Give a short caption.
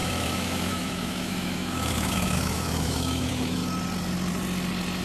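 Diesel tractor engine running steadily while pulling a rotavator through a flooded paddy field.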